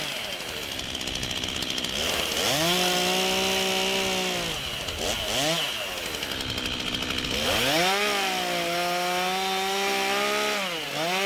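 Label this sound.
chainsaw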